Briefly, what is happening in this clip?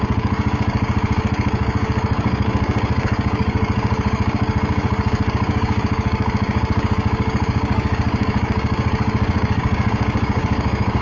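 Small off-road vehicle engine idling steadily close by: one even hum that holds the same pitch throughout, with no revving.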